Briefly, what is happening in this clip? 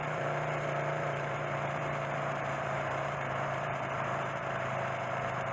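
A 1928 Norton motorcycle's J.A.P. engine runs steadily at road speed.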